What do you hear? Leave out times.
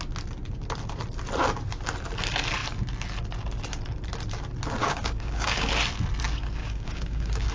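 Trading-card pack wrapper being crinkled and torn open by hand.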